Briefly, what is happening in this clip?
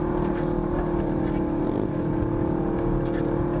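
Engine of a 1000 cc sport side-by-side (UTV) running under steady throttle at trail speed, recorded onboard. Its pitch dips and picks back up a few times as the driver eases off and gets back on the throttle.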